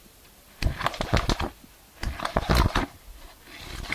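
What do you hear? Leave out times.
Handling noise of an object held and moved against the microphone: three bursts of rubbing and bumping.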